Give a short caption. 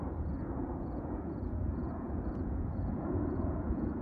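Jet airliner climbing out after takeoff, its engines a steady, deep rumble.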